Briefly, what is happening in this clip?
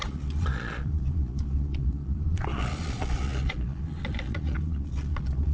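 Scattered small clicks, taps and scrapes of pliers and metal spring clamps as a rubber PCV hose is worked loose in an engine bay, over a steady low background rumble.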